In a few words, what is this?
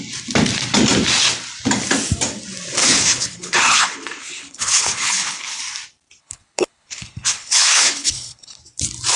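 cat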